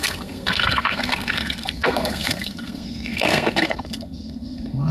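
Shallow muddy water splashing and sloshing as hands move through it, with one louder splash about three and a half seconds in.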